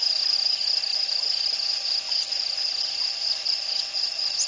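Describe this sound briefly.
Steady chorus of night insects: a high-pitched trill pulsing rapidly without pause, with fainter, lower steady tones beneath it.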